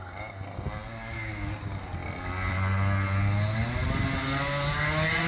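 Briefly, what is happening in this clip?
100 cc go-kart engine revving as the kart laps the circuit, its pitch rising and falling through the corners.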